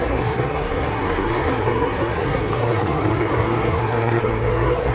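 Inside a Keihan 13000 series electric commuter train during a station stop: a steady low rumble with a constant two-note hum from the train's electrical equipment.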